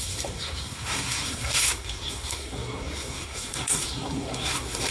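Plastic lashing cord rubbing and scraping against bamboo poles as it is pulled and wrapped, a string of short rustling scrapes, with one sharp click about four seconds in. A steady low hum runs underneath.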